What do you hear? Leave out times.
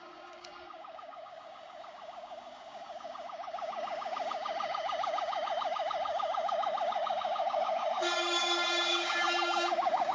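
Sirens of fire engines passing one after another.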